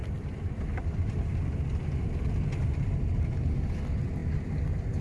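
Steady low engine and road rumble inside the cabin of a soft-top 4x4 driving over a rough dirt track.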